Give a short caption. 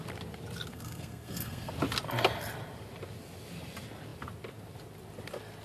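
Low steady hum of a car's engine running, heard from inside the cabin, with a few light clicks and knocks scattered through it.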